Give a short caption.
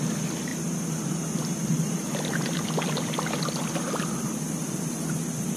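Lakeside ambience: a steady high-pitched insect drone over a low, steady wash.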